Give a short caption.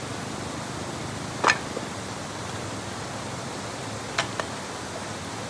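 Pieces of split firewood tossed one after another onto a woodpile, each landing with a sharp wooden clack.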